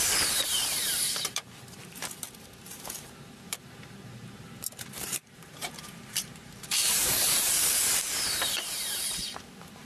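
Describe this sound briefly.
Miter saw making four crosscuts through a wooden board.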